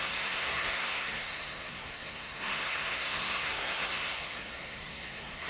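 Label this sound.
steam locomotive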